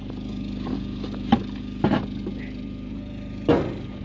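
An engine runs steadily with a low, even hum. A few sharp clicks and knocks come over it, the loudest near the end.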